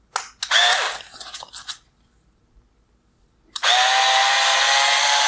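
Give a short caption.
Handheld electric screwdriver backing out a single T10 Torx screw from a plastic bracket on an LED headlight unit.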